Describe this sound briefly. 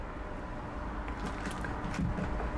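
Room tone: a steady background hum with faint held tones that grows gradually louder.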